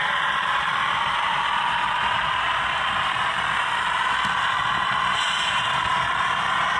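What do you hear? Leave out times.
HO-scale model train, a diesel locomotive pulling hopper cars, running along the track: a steady whirring noise of motor and wheels.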